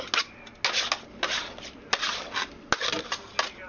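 Metal scraper and candy bars clinking and scraping on a marble candy table as a slab of hot raspberry ribbon candy is worked, a quick irregular run of sharp clicks and knocks with a couple of longer scrapes near the middle.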